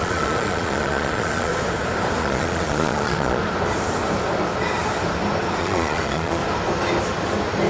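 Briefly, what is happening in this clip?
Train travelling, heard from inside a carriage: a steady rolling rumble.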